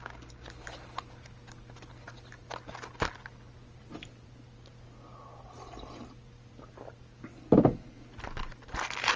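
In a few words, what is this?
plastic wrapper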